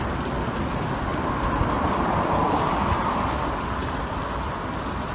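A large fire in a golf cart shed burning with a steady crackle, while a car passes on the road, loudest around two and a half seconds in.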